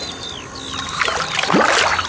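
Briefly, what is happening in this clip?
Water splashing as a hooked pike is brought to a landing net.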